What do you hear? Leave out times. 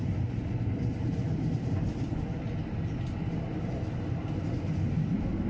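A 1977 light-rail car running along street track, heard from just behind the driver's cab. There is a steady low rumble of running gear and wheels on rail, with scattered clicks and knocks.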